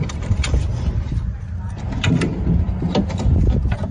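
Scattered light clicks and knocks of a plastic interior door handle unit being handled and fitted against the sheet-metal inner door of a 1995–98 Chevy pickup, over a low steady rumble.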